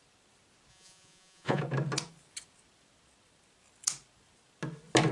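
Handling of a knitted hat on a wooden table: two short, loud thumping handling noises, about one and a half seconds in and near the end. Between them comes a single sharp snip of scissors cutting the yarn.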